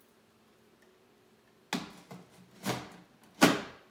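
Nearly two seconds of quiet, then three knocks about a second apart, the last the loudest. The knocks come from the metal case of an Antminer S9 bitcoin miner being set down into a glass fish tank lined with gravel.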